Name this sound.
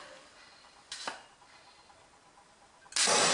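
mini bow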